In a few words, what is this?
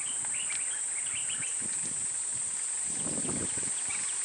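insects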